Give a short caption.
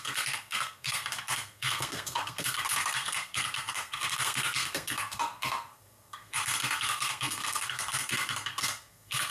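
Typing on a Keychron K2 mechanical keyboard with red linear switches and an aluminium frame: quick runs of key clatter broken by short pauses.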